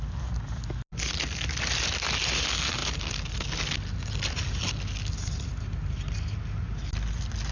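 Cucumber vine leaves rustling and crackling as hands push through them and clip pickling cucumbers off the vine, thickest about two to three seconds in, over a steady low rumble. The sound cuts out for a moment about a second in.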